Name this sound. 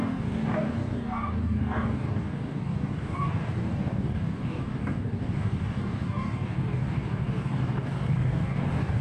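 motorcycle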